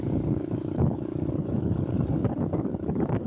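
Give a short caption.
Motor vehicle running steadily while travelling along: a constant engine drone over a rough, uneven low rumble.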